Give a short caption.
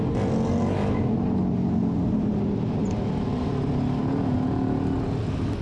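Road traffic heard from a bicycle in slow city traffic: a motor vehicle's engine running close by, its pitch wavering, over a steady low road rumble.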